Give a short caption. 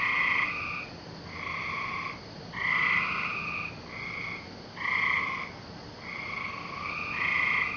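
A chorus of frogs croaking: short calls from several frogs overlapping in a steady run, one after another all through, over a faint steady high hum.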